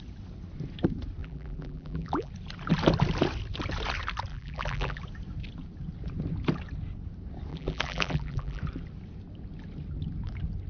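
Water lapping and splashing around a kayak under a steady low wind rumble on the microphone, with a few short, louder sudden sounds, the loudest about three seconds in.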